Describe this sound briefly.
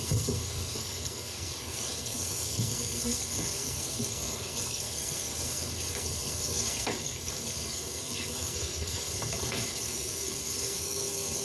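Sharp clicks and knocks of kitchen scissors and handling in a stainless steel sink.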